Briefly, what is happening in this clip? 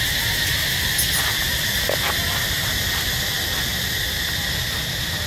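Steady insect chorus.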